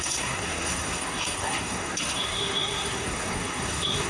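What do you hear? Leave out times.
Light metallic clicks and clinks from a scooter cylinder head, with its cam sprocket, being turned and handled.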